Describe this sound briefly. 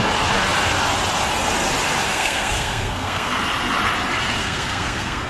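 City street traffic noise: a steady rumble of cars and other vehicles, swelling slightly now and then as vehicles pass.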